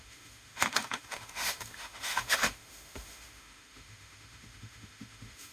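Watercolour wax crayon rubbed on paper in a run of short scratchy strokes, starting about half a second in and lasting about two seconds.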